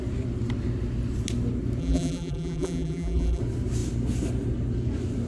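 Steady low rumble and hum of a large store's background, with a sharp click about a second in and a few light rustles as a hardcover book is handled and turned over.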